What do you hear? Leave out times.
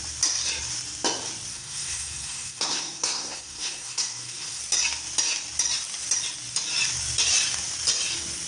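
Metal spatula stirring and scraping shredded cabbage and chayote around a metal wok, with frequent clicks of the spatula against the pan over a steady sizzle of frying oil.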